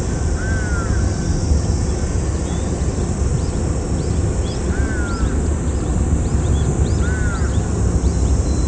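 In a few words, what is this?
bird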